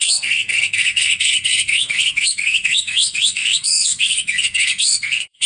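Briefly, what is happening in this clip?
Looped recording of dense, rapid bird chirping and twittering, played as a lure track to get white-rumped shamas singing.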